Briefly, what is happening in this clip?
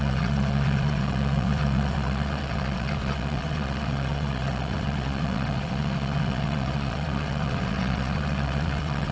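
Single-engine light aircraft's piston engine and propeller droning steadily in cruise, heard inside the cabin.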